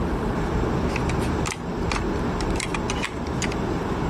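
Small plastic and metal parts of a hair straightener clicking as they are handled and fitted back together during reassembly: a run of about ten light clicks through the middle, over a steady background noise.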